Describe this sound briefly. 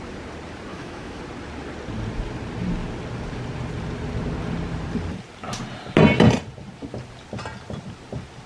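Kitchen cooking sounds around stainless steel pots: clusters of sharp metal clinks and clatters of utensils against the pots, and broth being ladled and poured.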